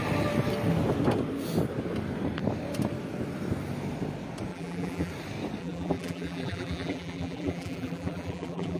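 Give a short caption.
Street traffic at night: a steady rumble of car engines and tyres on the road.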